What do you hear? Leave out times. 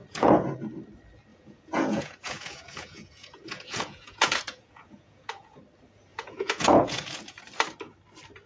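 Handling noises from a plastic countertop blender and its power cable as the cable is fitted: irregular clicks, scrapes and knocks.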